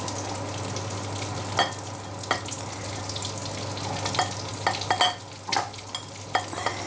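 Breadcrumb-coated chicken wings frying in hot oil with a steady sizzle. Sharp clicks of a utensil against the pan come every so often, most of them in the second half.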